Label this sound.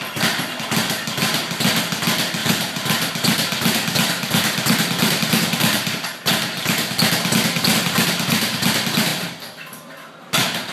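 speed bag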